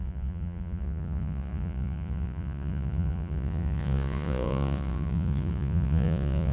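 A truck crawling along a dirt track, its engine and tyres making a steady low rumble heard from inside the cab. From about three and a half seconds in, a dirt bike's engine joins it as the bike rides past close by, and the sound grows louder toward the end.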